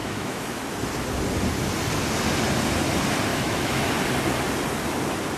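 Rushing noise of sea surf and wind, swelling after about a second and easing slightly near the end.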